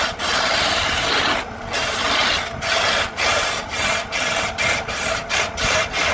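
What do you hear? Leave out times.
Turning chisel cutting a spinning cedar spindle on a wood lathe: a rough scraping hiss of the tool peeling off shavings, broken into many short strokes as the tool is lifted and set back.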